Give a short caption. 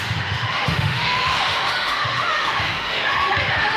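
Players and spectators shouting and calling out over each other during a volleyball rally in a gym, with sneakers squeaking on the court floor and the dull thuds of footfalls and ball contacts.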